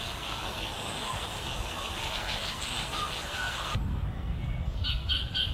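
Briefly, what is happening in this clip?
Sacred kingfisher calling.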